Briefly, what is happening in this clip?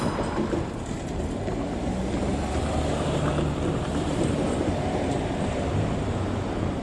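JR KiHa 48 diesel railcars running along the track.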